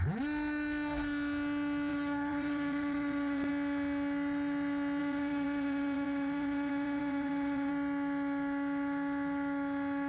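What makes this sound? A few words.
RC plane motor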